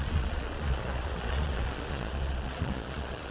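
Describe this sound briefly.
Strong wind buffeting the microphone over the rushing wash of choppy waves breaking close by.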